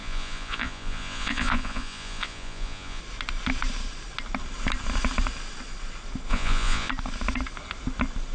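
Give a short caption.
Skis sliding and turning through slushy spring snow: a scraping hiss broken by many sharp clicks and clatters, with a low rumble of wind on the microphone.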